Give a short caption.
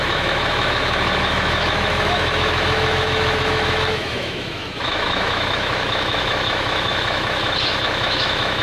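Heavy machinery running steadily.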